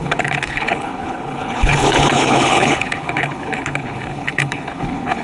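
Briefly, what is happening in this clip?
Underwater knocking and clicking of a GoPro housing on a jig as the rig is jigged and drifts, irregular taps over a low steady hum.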